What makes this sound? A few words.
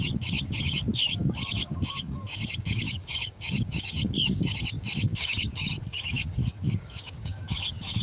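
starling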